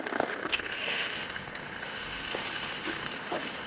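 Small electric motor and gears of a toy remote-control car whirring as it runs across asphalt, steady from about a second in. There are a few sharp clicks in the first second.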